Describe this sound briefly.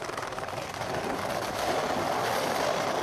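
Skateboard wheels rolling over brick and concrete sidewalk, a steady rolling noise that breaks off and starts again several times, with a few sharp knocks.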